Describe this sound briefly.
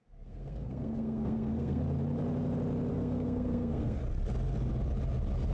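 A 1935 rat-rod 4x4 truck's GM LS V8 running loud.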